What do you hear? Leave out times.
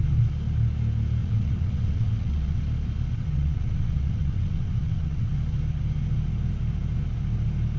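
Military truck engine running steadily at low revs while the truck creeps along slowly, heard from inside the cab as a low rumble.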